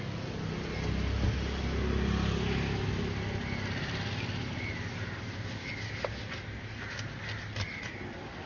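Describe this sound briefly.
Crows cawing over and over.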